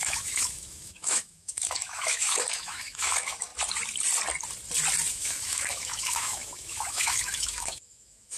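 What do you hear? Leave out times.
Water sloshing and splashing in a metal basin as a hand swishes and rubs leaves to rinse them, in uneven bursts with a couple of short pauses.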